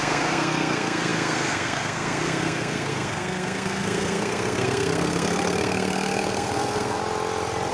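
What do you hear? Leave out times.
Motorcycle engine running under way, heard from the rider's position with wind and road noise.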